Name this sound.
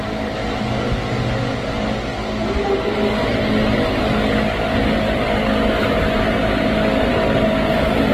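machine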